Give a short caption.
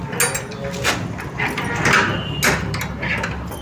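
A padlock and sliding tower bolt on a door being handled.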